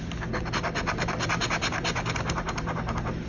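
A large metal coin scratching the coating off a scratch-off lottery ticket's bonus spot: quick, even back-and-forth strokes, about eight a second, for roughly three seconds.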